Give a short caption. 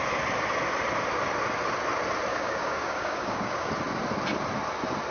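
DE10 diesel-hydraulic locomotive running past at low speed.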